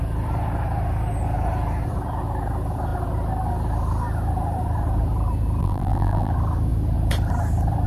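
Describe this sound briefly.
A large migrating flock of sandhill cranes calling overhead: many overlapping rolling, trumpeting bugle calls in a steady chorus. A low background rumble runs underneath.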